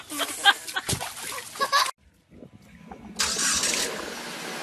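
Water splashing with short cries as a small child tumbles head-first into an inflatable paddling pool; the loudest splash comes about a second in, and the sound cuts off suddenly. After a brief lull, a steady rushing hiss of outdoor noise takes over.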